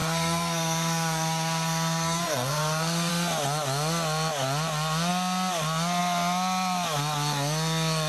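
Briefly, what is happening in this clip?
New West 628 two-stroke chainsaw sawing into a sengon trunk.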